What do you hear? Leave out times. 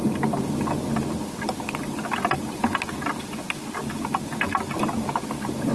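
Rain falling during a thunderstorm, with many irregular drip and patter clicks, over low rumbles of distant thunder that swell and fade several times.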